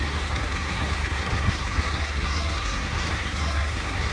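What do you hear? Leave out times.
Steady low rumble with a few faint steady tones and occasional faint high chirps.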